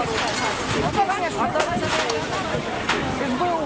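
A crowd of many voices shouting and calling over one another, with a few sharp cracks or knocks cutting through: near the start, about two seconds in and about three seconds in.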